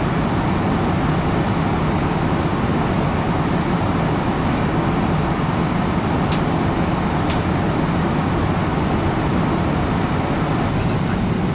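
Steady cabin noise of a Boeing 777-300ER in cruise flight, a low rushing hum of engines and airflow heard from inside the cabin. Two faint clicks come about halfway through.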